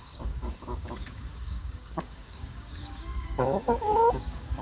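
Brahma chickens pecking corn from a hand, with small sharp pecking clicks, and one of them gives a loud two-part clucking call about three and a half seconds in.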